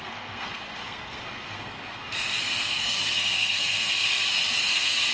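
Wind rushing over the camera microphone, with tyre noise from a road bike riding on an asphalt shoulder. About two and a half seconds in, a steady high hiss comes in abruptly and stays.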